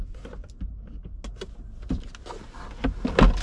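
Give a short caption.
Hard plastic clicking, knocking and scraping as a GM SUV's center console lid, its screws removed, is pulled apart into its top and bottom halves.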